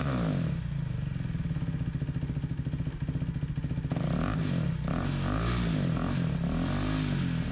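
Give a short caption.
2019 Husqvarna Svartpilen 401's single-cylinder engine running through an aftermarket mid pipe and a slip-on silencer with no baffle fitted: loud and bangy.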